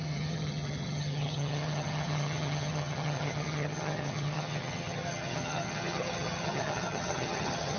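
Farm tractor's diesel engine running steadily as it pulls a sand-loaded trailer over rough dirt, its note easing down a little partway through.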